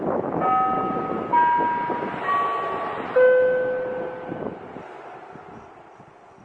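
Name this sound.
public address chime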